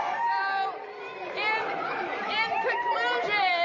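Several voices chattering at once, talking over each other.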